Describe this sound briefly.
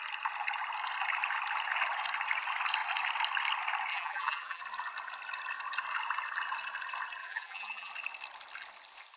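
Tropical forest nature soundscape. It opens with a steady hiss.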